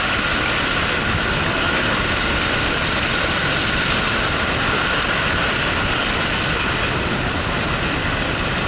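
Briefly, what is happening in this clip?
Small sea waves washing and breaking among concrete breakwater blocks: a steady, fairly faint wash of surf.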